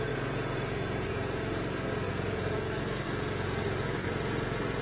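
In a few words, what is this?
trencher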